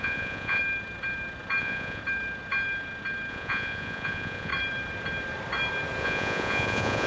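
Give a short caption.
Level crossing's warning bell ringing in steady, rapidly repeated strokes while the red lights flash.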